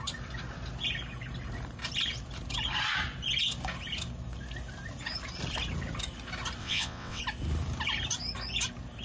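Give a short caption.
A mixed aviary flock of small finches (society finches, Gouldian finches and owl finches among them) with small parakeets, chirping and calling without pause in many short, overlapping chirps.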